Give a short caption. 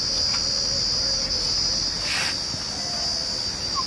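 Insects shrilling in one steady, high continuous tone.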